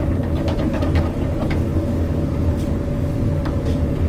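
Scattered light clicks and ticks of wires and connectors being handled in a scooter's wiring, over a steady low background hum.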